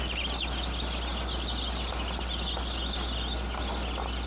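Many birds chirping and chattering at once, a dense, continuous flock chorus of short high calls, over a steady low hum.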